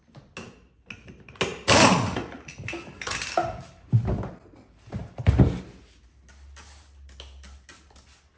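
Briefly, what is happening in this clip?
Pneumatic impact wrench run in several short bursts, some spinning down in pitch, while the BeadBuster bead breaker clamped on an ATV wheel rim is backed off. Between and after the bursts come thuds of the tire being handled.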